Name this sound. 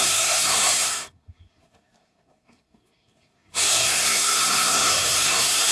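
power saw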